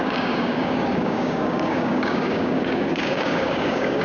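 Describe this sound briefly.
Ice hockey play in an indoor rink: skate blades scraping the ice and sticks tapping and clacking on the ice and puck around a faceoff, with scattered sharp clicks over a steady hall-echoed background of voices.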